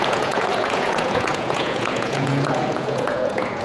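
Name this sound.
applause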